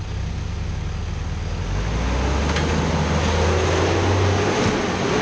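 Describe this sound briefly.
Four-wheel-drive pickup's engine revving hard and easing off again and again as it claws out of a muddy rut, with tyres churning mud and water.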